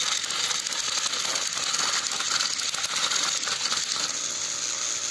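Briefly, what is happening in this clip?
Battery-powered toy train engines running on plastic track, their small motors and gearboxes whirring with a rattling clatter as they push against each other, with sharp clicks here and there.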